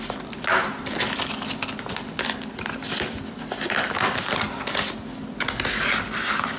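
Jamaican banknotes being counted and handled with a paper cash envelope: irregular paper crinkling and rustling with short, sharp snaps of the notes, the sharpest about a second in and again a little past halfway.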